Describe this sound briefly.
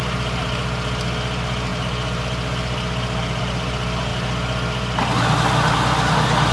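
Diesel engine of a Kubota combine harvester running steadily.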